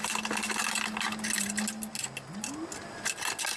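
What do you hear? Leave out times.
Metal clinking, tapping and rattling as tools, screws and aluminium modules are handled while an avionics transceiver cabinet is taken apart, with many sharp irregular clicks and a faint low hum that comes and goes.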